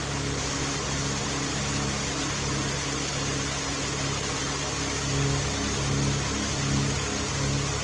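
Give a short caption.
Waterfall cascading over rocks into a pool: a steady rush of falling water with a deeper rumble underneath.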